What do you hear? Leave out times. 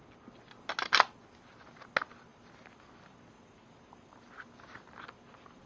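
Auxiliary side handle being worked onto the front collar of an 18-volt cordless hammer drill: a scatter of short clicks, scrapes and knocks from plastic and metal parts.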